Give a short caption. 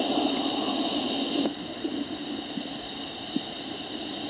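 Steady hiss with a strong high band.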